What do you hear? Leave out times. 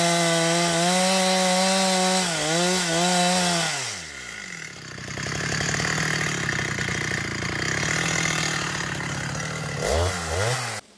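Chainsaw engine revving hard in repeated bursts, its pitch dipping briefly between them. Later it runs rougher and noisier, as if the chain is cutting into wood.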